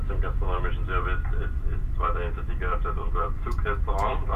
radebau/ naundorf, in the train, announcement
announcement in train while approaching dresden
soundmap d: social ambiences/ listen to the people - in & outdoor nearfield recordings
15 June, 10:00